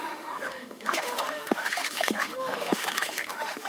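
A hand splashing and stirring shallow, clear lake water over rocks. The splashing starts about a second in as a run of short, irregular splashes.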